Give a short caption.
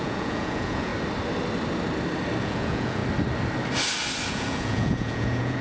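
New York subway train of R62A cars running past on the elevated steel structure: a steady rumble and clatter of wheels on rails.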